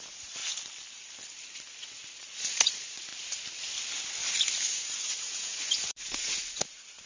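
Broom grass being plucked and handled: dry stalks, flower heads and long leaves rustling and crackling, with a few sharp snapping clicks.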